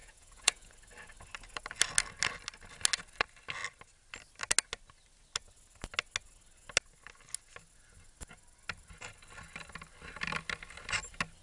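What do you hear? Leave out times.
Irregular sharp clicks and rustling.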